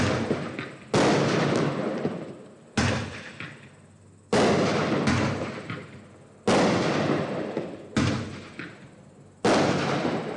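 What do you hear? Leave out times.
Black Cat Hot Mama 500-gram consumer fireworks cake firing its shots one after another, each a sharp bang that fades away.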